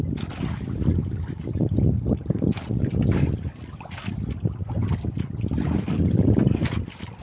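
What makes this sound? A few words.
wind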